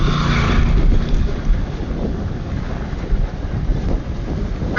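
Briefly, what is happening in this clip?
Motorcycle engine running under way on a rough dirt road, a steady low rumble.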